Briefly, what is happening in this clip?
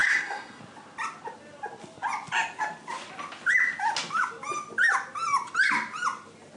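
Young Sprocker spaniel puppies crying: many short, high-pitched squeaks one after another.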